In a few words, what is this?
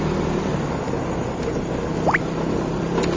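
motorcycle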